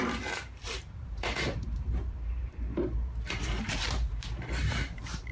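Metal hand tools clinking and clattering in irregular bursts, with sharp knocks and rubbing, as someone rummages for a pair of needle-nose pliers.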